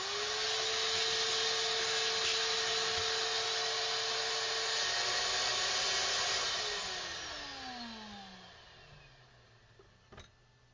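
A high-speed electric motor tool is switched on, spins up to a steady high whine with a strong rushing hiss, runs for about seven seconds, then is switched off and winds down over about three seconds. A single knock follows near the end.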